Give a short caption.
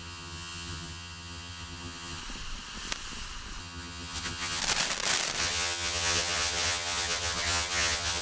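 Red Rhino 'Nuts Please!' fountain firework spraying sparks with a steady hiss.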